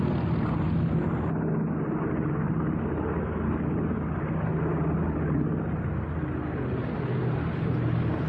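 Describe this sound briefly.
Piston-engined propeller aircraft droning in flight.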